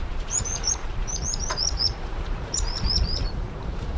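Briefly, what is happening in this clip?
A small bird chirping in three quick runs of short, falling, high-pitched notes, over a low steady rumble.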